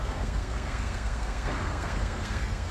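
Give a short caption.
Steady low mechanical rumble of workshop machinery, with a few swells of hissing noise.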